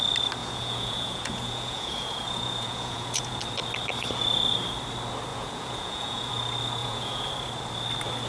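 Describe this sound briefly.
Crickets trilling steadily in a high continuous chirr, with a few short bursts of rapid sharp clicks.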